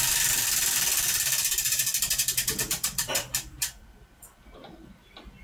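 A prize wheel spinning, its pointer clicking rapidly past the pegs. The clicks slow and space out until the wheel stops about three and a half seconds in.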